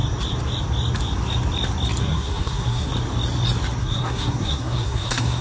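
Crickets chirping steadily, about four chirps a second, over a low steady rumble.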